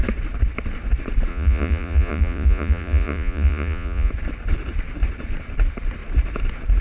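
Rhythmic low thumps, about two a second, as a husky shepherd mix's running or trotting stride jolts a camera strapped to his back. Smaller clicks and rubbing from fur and the harness fall between the thumps.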